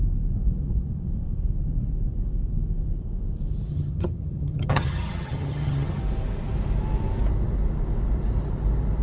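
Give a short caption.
Steady low rumble of a car driving along a city street: engine and tyre noise.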